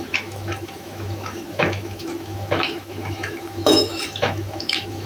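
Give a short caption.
A salt shaker being shaken over a plate of food: faint, irregular ticks and clicks as it is shaken.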